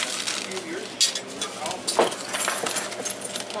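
A few light clinks and knocks of small hard objects being handled, the clearest about a second in and again about two seconds in.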